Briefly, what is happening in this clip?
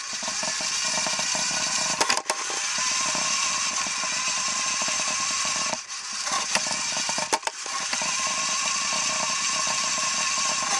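Small electric motor and plastic gears of a motorised Lego car, heard from on board, whining steadily as it drives.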